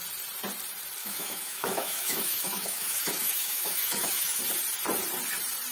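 Mushroom chilli sizzling in a wok while a metal slotted spatula stirs it, scraping and knocking against the pan at irregular moments.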